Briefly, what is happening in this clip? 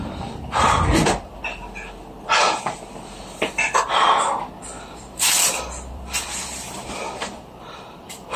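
A man breathing hard, winded after a heavy bag boxing workout.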